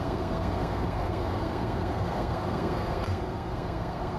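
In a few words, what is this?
kittens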